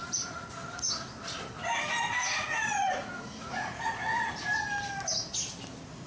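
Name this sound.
rooster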